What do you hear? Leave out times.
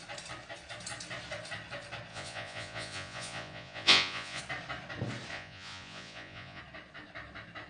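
Mixed-breed dog panting in a quick, even rhythm.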